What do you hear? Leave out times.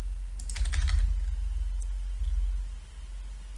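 Scattered computer keyboard key presses and mouse clicks, a few short clicks at a time with gaps between, over a low rumble that swells and fades.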